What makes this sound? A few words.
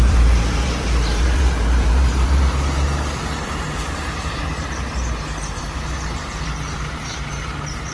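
diesel locomotive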